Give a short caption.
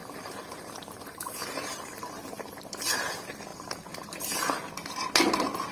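Mutton curry gravy simmering and bubbling in an aluminium kadai, with a steel spatula scraping and clinking against the pan several times.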